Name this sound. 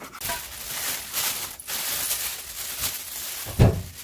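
scissors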